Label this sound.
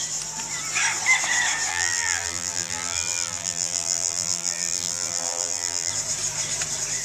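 rooster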